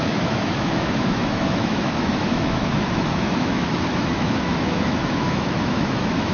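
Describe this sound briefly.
Steady rushing of a large waterfall in full flow, an even wash of falling water with no change in level.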